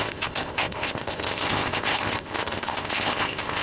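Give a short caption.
Thin clear plastic bags around plastic model-kit sprues crinkling and rustling as they are handled and lifted out of the box.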